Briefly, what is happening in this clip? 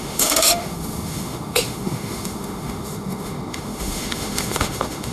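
Intermittent clinks, taps and rustles of camp cooking gear and food packaging being handled.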